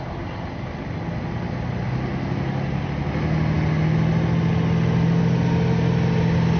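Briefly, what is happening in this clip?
Heavy tractor-trailer truck's diesel engine drawing near at slow speed while hauling a railcar on a low-loader trailer.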